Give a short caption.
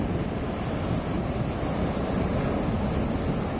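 Sea surf breaking and washing over boulders on a rocky shore, a loud, steady rush of water, with wind buffeting the microphone.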